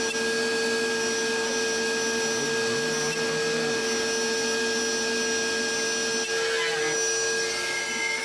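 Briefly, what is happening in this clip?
DeWalt router on an X-Carve CNC machine running steadily with a high whine as it mills a walnut tray blank, together with the even rush of the dust-collection vacuum pulling through the dust hood.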